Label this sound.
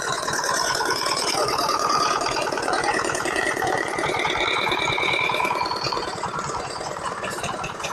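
stationary engine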